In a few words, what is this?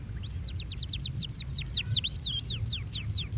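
canary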